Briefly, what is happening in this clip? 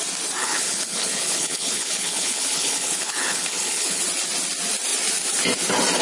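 Freshly added chopped onions frying in hot oil in a stainless steel kadai: a steady sizzle, with a few light clicks.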